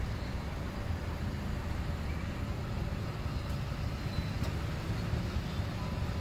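Street traffic: cars passing slowly close by, a steady low rumble of engines and tyres.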